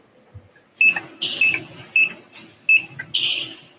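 A high-pitched ding repeated four times, a little over half a second apart, over faint shuffling, followed by a brief rustle near the end.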